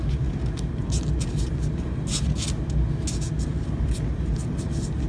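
A folded sheet of white paper rustling and scratching under the fingers as its flaps are pressed and pushed into shape: faint scattered crinkles, a few sharper ones near the middle.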